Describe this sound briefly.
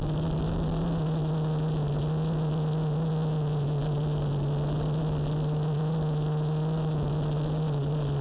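Small drone's electric motors and propellers running at a hover, a loud steady buzzing hum as heard from the camera on board.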